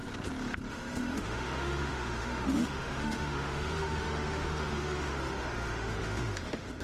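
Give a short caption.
Husqvarna enduro dirt bike engine running on a rough trail, its revs rising and falling, heard through steady wind rush on a helmet-mounted camera with many small knocks from the bumpy ground.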